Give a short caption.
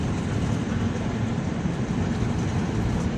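A moving vehicle's steady low road and engine rumble.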